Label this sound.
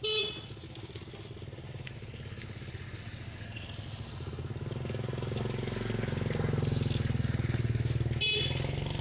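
vehicle engine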